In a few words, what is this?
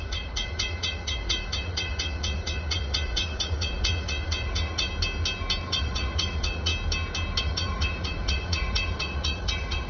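crossing bell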